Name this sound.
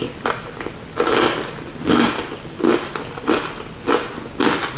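chewing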